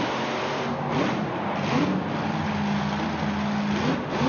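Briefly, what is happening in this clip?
Monster truck engine revving again and again, its pitch sweeping up with each burst of throttle, over a constant loud rushing noise.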